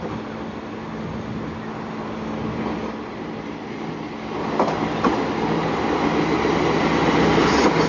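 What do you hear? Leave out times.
JR Kyushu KiHa 40-series diesel railcar arriving.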